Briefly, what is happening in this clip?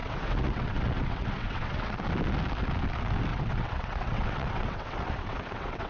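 Steady rain hiss, with wind rumbling on the microphone for the first two thirds.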